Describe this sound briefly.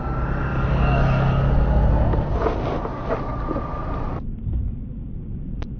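Road traffic passing: cars and motorcycles going by, with engine noise and some wavering engine whines.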